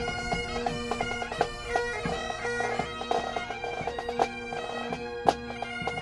Berlin, Tempelhofer Feld - bagpipe players practising
a group of bagpipe players practising
(Sony PCM D50)
Deutschland, May 2020